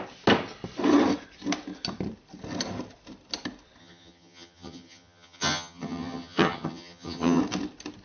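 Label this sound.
brass punch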